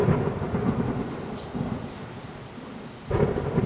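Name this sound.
thunderstorm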